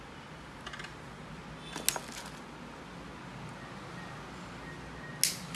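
Light metallic clicks and clinks from a wire binding coil being handled and set down: a few scattered taps, the sharpest about five and a half seconds in.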